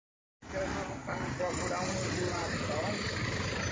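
City street traffic noise, a steady rumble and hiss from passing vehicles, with indistinct voices in the background; it starts about half a second in.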